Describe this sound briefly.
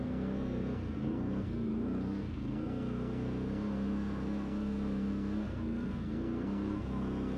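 ATV engine running under constantly changing throttle, its pitch rising and falling as the quad picks its way over rocks and mud.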